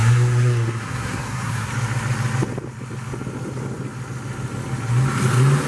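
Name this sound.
car engine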